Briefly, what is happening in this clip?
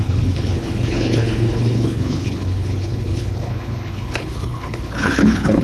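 Steady low hum of a motor vehicle engine running.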